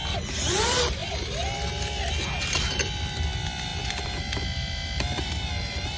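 Electric hydraulic pump of a Double E EC160 RC excavator with a hydraulic conversion whining as the boom, arm and bucket work under load, its pitch bending up and down as the load changes.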